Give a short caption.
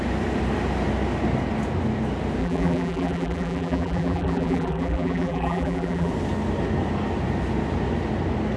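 Stockholm Metro C14 subway car running steadily, heard from inside the passenger cabin: a continuous deep rumble of wheels and running gear, with a faint steady whine over it.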